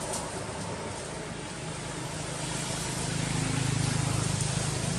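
A motor vehicle's engine hum, low and steady, growing louder about halfway through, with a few faint clicks near the start.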